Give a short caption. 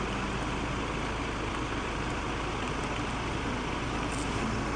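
An engine running steadily.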